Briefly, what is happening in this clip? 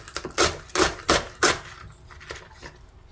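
Kitchen knife slicing a green onion on a wooden cutting board.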